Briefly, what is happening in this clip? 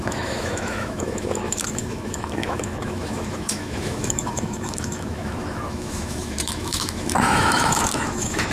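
Cooked shrimp shells being peeled by hand: scattered small clicks and crackles.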